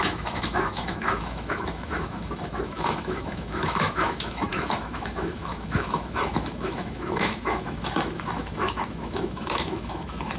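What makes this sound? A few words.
dog chewing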